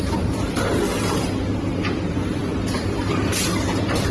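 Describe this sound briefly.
Automatic POF-film shrink-wrapping machine running: a steady low motor hum, with short bursts of air hiss and clacks from its pneumatic cylinders several times as it moves boxes and seals and cuts the film.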